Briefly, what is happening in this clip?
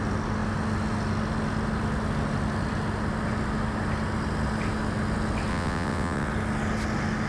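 Steady low engine rumble with a constant droning hum, like motors running at idle.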